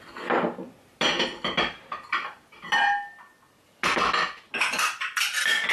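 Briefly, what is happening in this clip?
Glass dishes and bowls clinking and knocking as they are handled and set down among other glassware on a wooden table.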